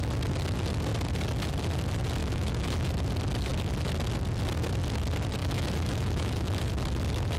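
Harsh noise wall: a dense, unchanging wall of heavily distorted, crunchy static, very loud, with its weight in a low rumble.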